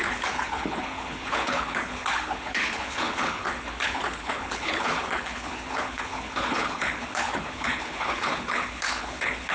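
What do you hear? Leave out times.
A table tennis drill.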